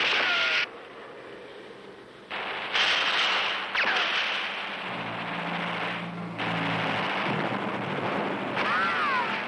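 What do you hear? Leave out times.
A battle soundtrack of gunfire and explosions, several of them preceded by the falling whistle of incoming shells.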